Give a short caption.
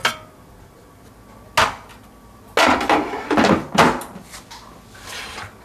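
Ceramic yogurt pots with lids and an air fryer basket being handled. There is a series of sharp knocks and clinks in several clusters as the pots are set down and loaded into the basket.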